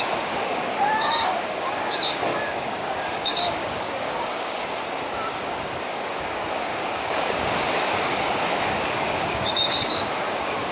Sound effects > Other
Beach front sounds In Durban
Recorded on Durban beach front on a busy summers day. people swimming people on the beach life guards whistle
Beach, LifeGaurds, Ocean, Sea